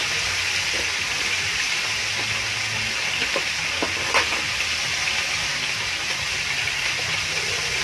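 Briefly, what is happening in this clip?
Chicken pieces sizzling steadily on a round stone-coated grill pan over a portable gas stove.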